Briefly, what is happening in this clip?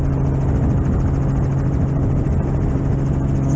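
Helicopter engine and rotor noise, a steady loud drone with a strong low hum, heard from an open-door cabin.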